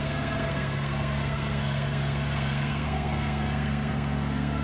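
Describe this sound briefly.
Kubota BX compact tractor's engine running steadily while it pushes snow with its front blade.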